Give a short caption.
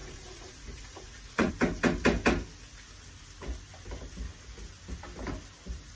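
Salmon pieces sizzling in a frying pan, stirred with a wooden spatula that scrapes and clicks against the pan.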